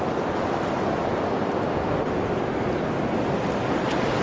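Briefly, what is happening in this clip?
Waterfall pouring into a pool.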